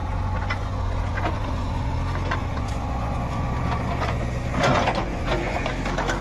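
JCB 3DX Eco backhoe loader's diesel engine running steadily while the backhoe bucket scrapes and drags loose soil and stones, with scattered knocks and a louder scrape about five seconds in.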